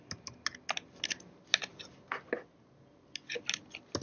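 Computer keyboard typing: irregular runs of key clicks, with a short pause just under three seconds in.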